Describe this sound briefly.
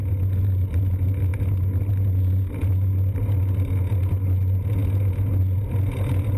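Loud, steady low rumble of riding a bicycle along a concrete sidewalk, picked up by a GoPro Hero 2 clamped to the seat post: wind and road vibration through the camera housing.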